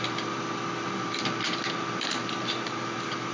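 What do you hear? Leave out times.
Typing on a computer keyboard.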